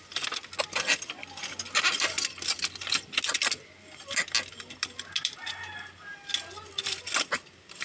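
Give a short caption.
Greater coucal pecking at a snail shell held under its foot, its beak striking the shell and the wooden floor in a run of sharp, irregular clicks and clatters.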